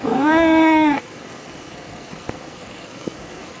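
Orange tabby cat giving one meow about a second long, shortly after the start, answering its owner's voice.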